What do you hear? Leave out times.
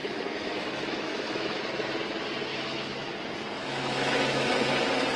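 Helicopter flying overhead.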